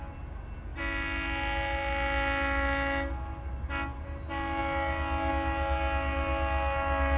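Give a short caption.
Diesel train's multi-note air horn sounding a series of blasts over the low rumble of the approaching train.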